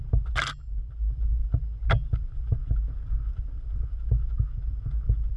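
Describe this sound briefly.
Steady low rumble of wind and handling noise on a runner's handheld action camera, with scattered sharp knocks and scuffs from footfalls on a dirt trail.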